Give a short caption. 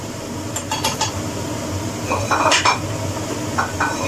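A metal utensil clinking and scraping against a frying pan while pieces of pişi dough are turned in the hot oil. It comes in three short clusters of knocks, the later two with a brief metallic ring, over a steady hum.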